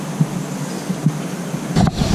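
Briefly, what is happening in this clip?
Irregular low pops and thumps from a faulty microphone on a loose connection at the camera's microphone input.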